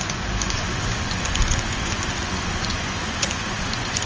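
Computer keyboard keystrokes as code is deleted: scattered clicks, then a quick run of taps about one and a half seconds in, over a low background hum.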